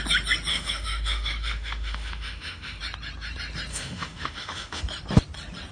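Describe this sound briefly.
Person laughing in quick, evenly repeated pulses.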